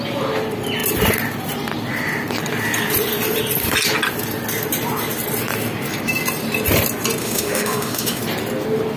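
Budgerigars chattering and twittering with many short chirps, with a few sharp clinks from the cage, the loudest about three and a half seconds in.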